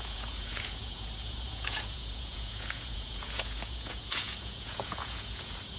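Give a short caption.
Steady insect chorus, an even high buzz.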